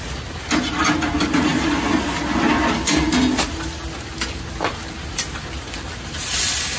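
Stainless steel tongs and a metal spatula clinking against the infrared grill's rack while a seared steak is slid out: a handful of sharp metal clicks over a steady low hum, with a soft hiss near the end.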